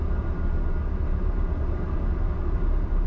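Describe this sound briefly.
Steady low rumble of a moving double-decker bus heard inside on its upper deck, with a faint steady high tone over it.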